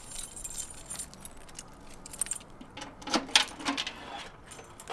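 A bunch of keys jangling, then several sharp metallic clicks and clanks about three to four seconds in as a metal letterbox on a chain-link fence is unlocked and opened, with one more click near the end.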